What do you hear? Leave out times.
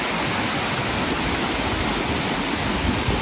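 Steady rushing hiss, even and unchanging.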